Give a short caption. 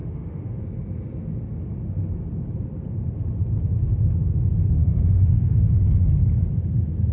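Car driving on a wet, snowy road, heard from inside the cabin: a steady low rumble of tyres and engine.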